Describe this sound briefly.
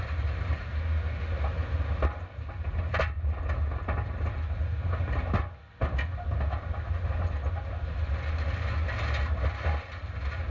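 Continuous loud rumble of a Subaru Outback racing over gravel and dirt roads, heard from an onboard camera: engine and tyres on loose gravel over a heavy low rumble, with a few brief dips in level.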